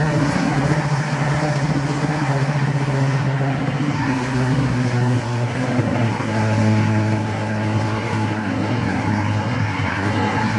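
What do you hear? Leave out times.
Class 55 Deltic diesel locomotive's twin Napier Deltic two-stroke engines running with a deep, steady drone as the locomotive hauls its train away.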